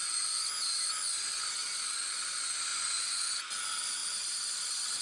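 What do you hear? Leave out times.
Benchtop band saw running, its blade ripping a wooden board fed along the fence: a steady, high-pitched cutting noise, with a few momentary dips.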